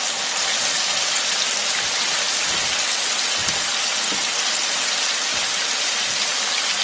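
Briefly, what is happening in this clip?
Floured bass pieces deep-frying in hot oil in an electric deep fryer: a steady sizzling hiss with scattered small crackles and pops.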